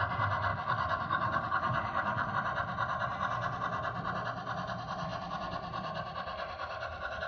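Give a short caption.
HO scale model steam locomotive's sound running along the track.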